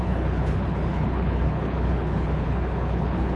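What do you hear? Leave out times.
Vintage AMC box fan running: a steady rush of air over a low motor hum.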